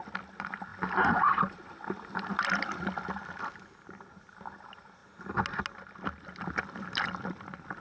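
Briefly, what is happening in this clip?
Seawater sloshing, gurgling and splashing right at a camera held at the surface beside a bodyboard, with irregular crackling droplet hits.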